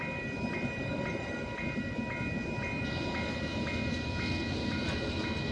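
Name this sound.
level crossing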